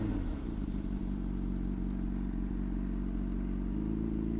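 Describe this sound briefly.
2009 Honda CBR600RR's inline-four engine with wind on the helmet mic.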